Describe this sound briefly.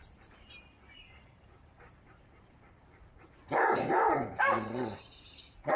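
Vizsla puppy barking and yipping in play, in short separate bursts.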